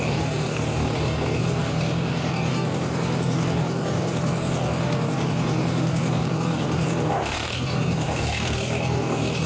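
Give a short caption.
1942 Farmall M tractor's four-cylinder engine running steadily as the tractor is driven.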